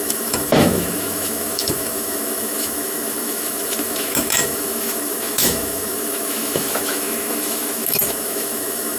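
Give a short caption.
New brake pad shims being pressed and snapped onto a 2013 Honda Odyssey's front caliper bracket: several short, sharp metal clicks and taps, spread out.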